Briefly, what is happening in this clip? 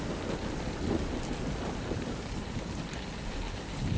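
Very heavy rain drumming on the roof and windshield of a moving car, heard from inside the cabin as a dense, steady rush with a deep rumble underneath.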